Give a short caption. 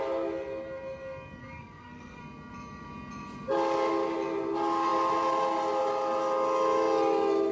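Coaster commuter train's locomotive sounding two long chord blasts on its horn as it approaches the grade crossing.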